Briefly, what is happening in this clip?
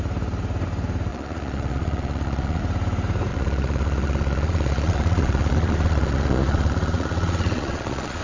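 Auto-rickshaw engine running while under way.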